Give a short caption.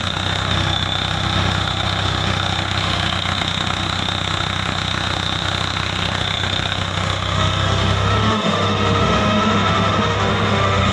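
Swaraj 855 FE tractor's three-cylinder diesel engine running steadily as the tractor crawls through deep mud.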